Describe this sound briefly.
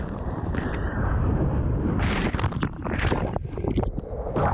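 Water rushing and wind buffeting a GoPro's microphone at the surface of the surf while bodyboarding.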